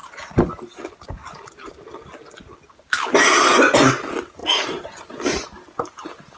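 A boy coughing: a harsh fit of about a second starting a little over two and a half seconds in, with faint small clicks around it.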